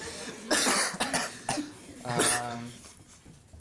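A man coughing a few times and clearing his throat, in short separate bursts.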